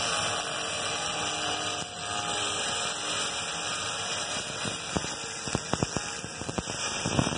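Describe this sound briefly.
Handheld laser cleaner ablating charred residue off a metal baking tray, making a steady high-pitched buzzing hiss.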